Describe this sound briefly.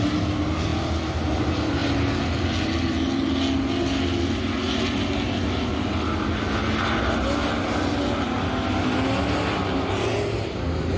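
Several dirt-track super trucks (pickup-bodied race trucks) racing laps, their engines running hard together, with the pitch rising and falling as they go down the straights and through the turns.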